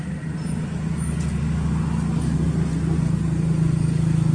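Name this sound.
vehicle engine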